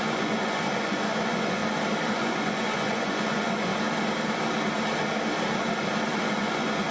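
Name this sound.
loudspeaker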